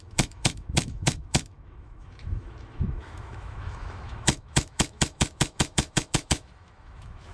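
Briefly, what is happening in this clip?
Airsoft pistol, a Tokyo Marui Hi-Capa 4.3, fired in quick semi-automatic shots: a string of about ten sharp cracks.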